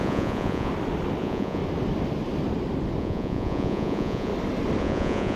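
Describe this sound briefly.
Surf breaking and washing over shoreline rocks, with wind buffeting the microphone: a loud, steady wash of noise.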